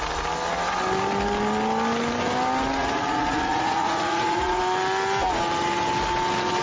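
Kawasaki sportbike engine accelerating, its pitch climbing steadily through the gear with a brief dip at a gear change about five seconds in, over a steady rush of wind.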